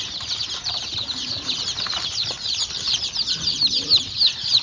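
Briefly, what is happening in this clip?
A flock of day-old country chicken chicks peeping nonstop, many high, short chirps overlapping into a steady chorus that swells louder now and then.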